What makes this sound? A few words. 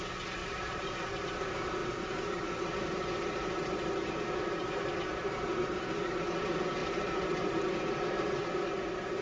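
drone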